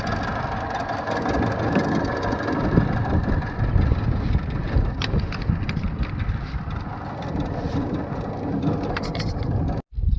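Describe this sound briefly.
Small boat's outboard motor running steadily at low speed while the boat moves along.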